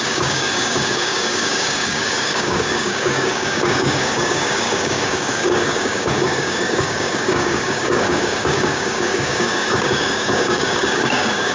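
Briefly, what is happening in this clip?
Merguez sausages frying in oil in a frying pan: a steady sizzle with many small pops and crackles.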